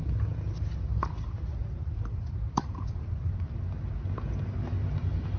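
A tennis ball being hit back and forth on a hard court: sharp pops of racket strikes and ball bounces about a second and a half apart, the loudest near the middle, over a steady low rumble.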